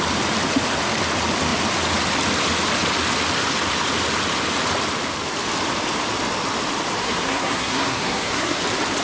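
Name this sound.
stream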